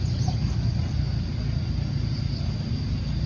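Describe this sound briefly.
Outdoor ambience: birds chirping over a steady high-pitched tone.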